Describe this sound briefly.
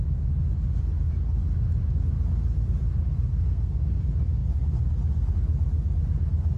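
Interior running noise of a Caltrain Gallery passenger car moving at speed: a steady, loud, deep rumble of the car rolling on the track.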